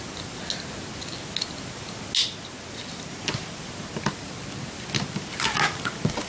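Craft knife working up the edge of a strip of duct tape on a plastic cutting mat: scattered light clicks and ticks, one sharp click about two seconds in, and a cluster of clicks near the end as the tape is lifted.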